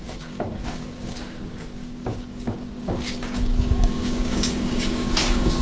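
Soft, quiet squelching and rubbing of hands kneading sticky bread dough in a ceramic bowl, with a faint steady hum underneath. From about three and a half seconds in, a low rumble and a few scrapes of the camera being handled and moved.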